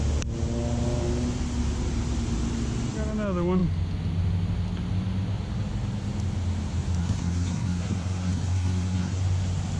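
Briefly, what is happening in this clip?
Steady low rumble of road traffic.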